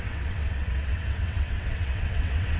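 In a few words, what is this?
train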